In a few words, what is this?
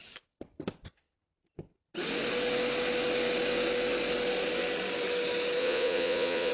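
jigsaw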